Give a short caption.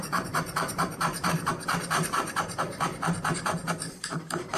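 Metal scraper taking heavy roughing cuts on the dovetail of a Schaublin 102 lathe compound slide, cutting real chips rather than dust. A fast run of rasping scraping strokes, broken by two short pauses.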